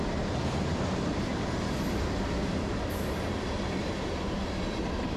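Tank cars of a freight train rolling past: a loud, steady rumble and rattle of steel wheels on the rails.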